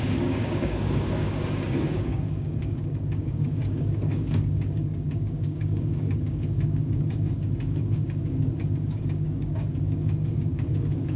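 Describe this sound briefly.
Steady low rumble of a VL10U electric locomotive under way, heard in its cab, with faint regular ticks from the wheels on the track.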